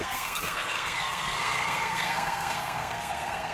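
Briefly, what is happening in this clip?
Fire brush truck engines running: a steady low hum.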